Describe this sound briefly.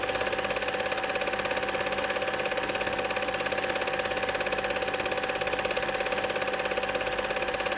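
Film projector running steadily: an even mechanical whirr and clatter of the film-advance mechanism with a constant hum underneath, unchanging throughout.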